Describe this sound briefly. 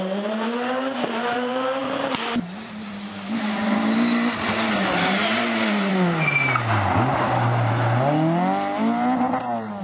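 Rally car engines at full stage pace, their pitch climbing and dropping again and again as the cars accelerate, lift off and change gear through corners.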